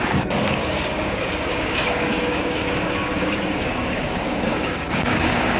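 Steady hum of a small fishing boat's motor with wind and water noise, and a single short knock about five seconds in.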